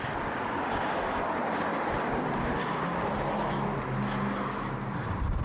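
A motor vehicle passing: a swell of tyre and engine noise that builds, holds, then fades, with a steady engine hum as it goes by. A short low thump comes near the end.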